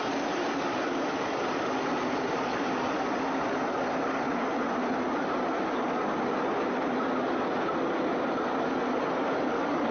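Steady engine noise of a diesel shunting locomotive standing at idle, a constant mechanical hum that holds level throughout.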